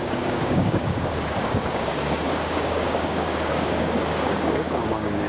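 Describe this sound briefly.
Motorboat engine running steadily beneath wind buffeting the microphone and water rushing past the hull.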